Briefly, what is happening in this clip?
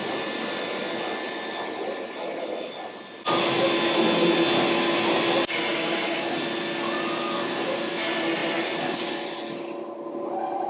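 SCM Tech99 CNC router working a panel.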